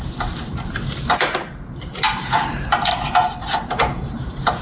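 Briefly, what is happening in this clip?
Hand ratchet clicking in two quick runs while working a motor mount nut, with a few sharp metallic knocks of the tool in between.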